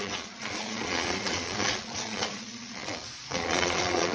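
Hand-held immersion blender running in a pan, churning fried onion, garlic and yogurt into a smooth masala paste; a steady motor hum under a wet churning noise that swells and dips.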